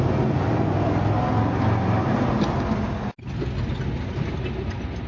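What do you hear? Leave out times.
Cab noise of a moving GAZ-53 truck: its V8 petrol engine running steadily under a low hum, with road noise.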